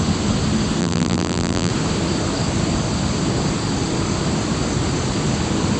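Steady wind noise on the microphone, with a faint, even insect drone in the background.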